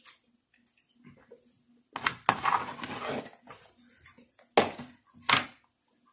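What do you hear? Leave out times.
Close-miked eating mouth sounds: several sharp, wet lip smacks and finger-sucking clicks.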